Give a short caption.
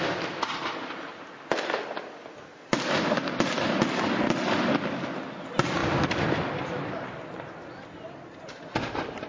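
Daytime aerial firework shells bursting overhead in quick succession, sharp loud bangs each trailing off in a rolling echo.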